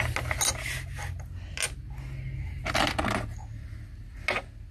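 Metal medallion pendant clicking and tapping as it is handled and set down on a tabletop: a few separate sharp clicks, with a quick cluster of them about three seconds in.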